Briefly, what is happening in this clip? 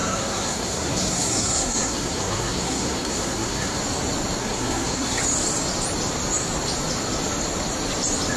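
Forest ambience.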